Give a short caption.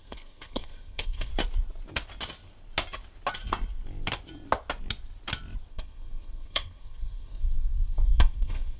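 A busy run of sharp clicks, knocks and snaps.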